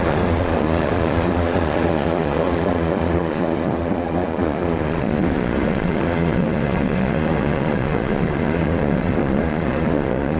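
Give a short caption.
Berlin U-Bahn series D57 ('Dora') train running on the rails: a steady, loud rumble of wheels on track.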